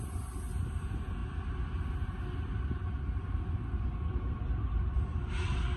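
Low, steady rumble of a passing freight train, with a short hiss about five seconds in.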